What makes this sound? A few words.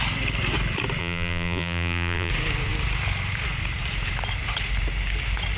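handling noise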